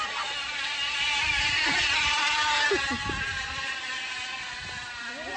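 Recorded KTM Duke motorcycle engine sound played from a speaker fitted to a bicycle. The engine note swells to its loudest about halfway through, then eases off.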